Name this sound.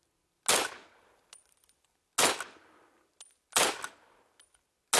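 rifle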